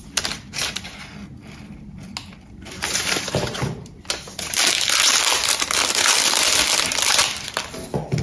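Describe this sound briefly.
Shiny wrappers of Magnum Classic ice cream bars crinkling and tearing as they are ripped open and peeled off the bars.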